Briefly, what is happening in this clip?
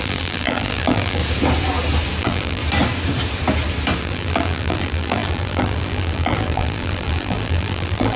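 Onions with freshly added tomato purée sizzling in a non-stick frying pan while a stainless-steel slotted spoon stirs them, scraping and clicking against the pan.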